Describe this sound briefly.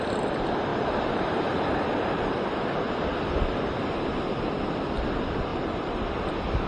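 Steady wash of surf breaking along the beach, with wind rumbling on the microphone.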